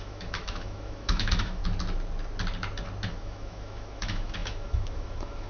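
Computer keyboard typing in short runs of keystrokes as a date range is entered, over a steady low electrical hum.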